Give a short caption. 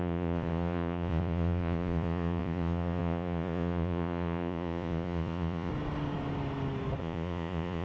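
Litre-class sport motorcycle engine heard from the rider's seat at speed, its pitch repeatedly rising and falling as the throttle is opened and rolled off through the bends, over a dense rush of wind noise.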